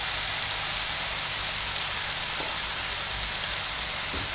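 Tomato, chillies, ginger and garlic frying in ghee in a nonstick kadhai, a steady sizzle with no stirring.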